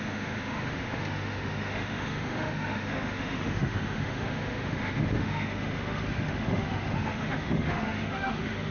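Motorized sampan's engine running steadily at low speed, with water churning around the hull and people talking faintly in the background.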